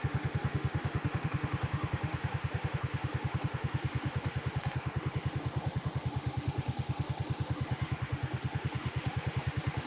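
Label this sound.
motorcycle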